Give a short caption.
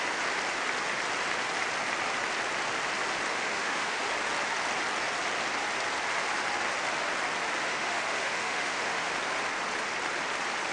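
Large concert-hall audience applauding steadily and densely in a long ovation at the close of a piano concerto, with a few faint calls rising over the clapping.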